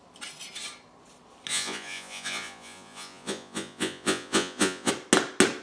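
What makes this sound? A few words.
tin toy train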